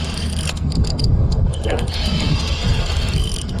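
Shimano Stradic 2500 spinning reel being wound in against a hooked fish: a steady mechanical winding with small clicks.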